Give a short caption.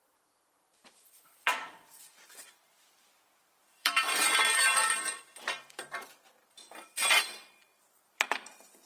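Steel offcuts and hand tools clattering as they are picked up and set down on a workbench, in scattered bursts with quiet between.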